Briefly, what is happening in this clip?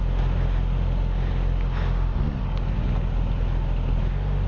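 Suzuki GSX-S1000GT inline-four engine running steadily under way, over a rushing noise of wind and tyres on a slushy road.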